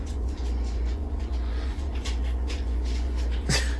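A steady low hum, with a few faint scrapes and light clicks of spoons against a ceramic mixing bowl as frosting is stirred and scraped off a measuring spoon. One sharper clink comes near the end.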